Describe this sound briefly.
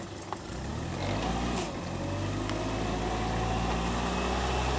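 Fiat OM D23 diesel forklift's engine running as the forklift drives.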